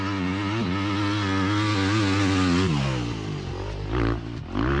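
A 250 dirt bike's engine held at steady, wide-open throttle on the run-up to a jump, its note wavering. About three seconds in, the engine note drops lower, and two short hissing bursts follow near the end.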